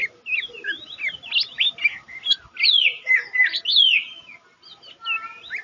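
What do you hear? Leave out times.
Lesser green leafbird (cucak ijo mini) singing steadily: a rapid, varied stream of high chirps and short whistles with only brief pauses.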